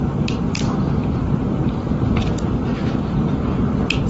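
A few faint small clicks from a Honda key fob's plastic case and coin-cell battery being worked with the fingers, as the old battery is pushed against its retaining tabs, over low room hum.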